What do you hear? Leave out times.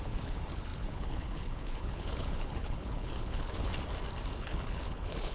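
Wind rushing over the microphone and the tyre noise of a road bike rolling downhill.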